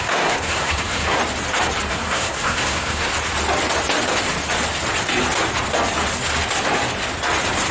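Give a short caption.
Irregular crinkling and rustling of plastic gloves and cloth as a chicken is held and handled in a lap, with a few short soft calls from the chicken.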